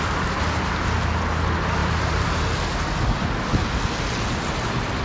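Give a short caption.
Steady rush of road traffic, with cars passing on a wet street, picked up on a phone microphone.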